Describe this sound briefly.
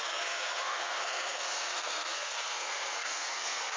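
Dried palm-leaf sheath scraping along a rough paved road as it is dragged with two small children sitting in it: a steady, loud scraping hiss.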